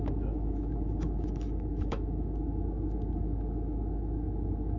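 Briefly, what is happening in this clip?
A machine running with a steady, unchanging low drone, like a fan or pump motor, with a few faint ticks on top.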